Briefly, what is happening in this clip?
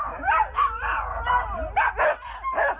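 Several small dogs howling and yipping together in short, overlapping cries that bend in pitch, set off by the sound of a train horn.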